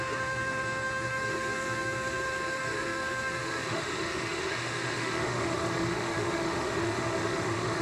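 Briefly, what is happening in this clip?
Static hiss from a homebuilt one-transistor regenerative radio as its tuning dial is turned.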